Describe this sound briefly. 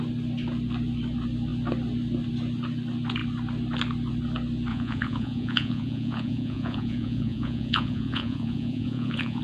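A person chewing a mouthful of fried risole and green chili close to the microphone: irregular soft mouth clicks and smacks, a few sharper ones scattered through, over a steady low hum.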